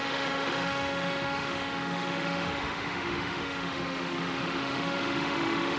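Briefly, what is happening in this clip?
Heavy farm machinery running steadily under load, a diesel drone with a pitched hum over mechanical noise.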